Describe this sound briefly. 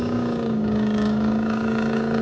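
Pickup truck engines revving hard under load, including a Ford Super Duty churning through water and mud, in short clips with abrupt cuts between them.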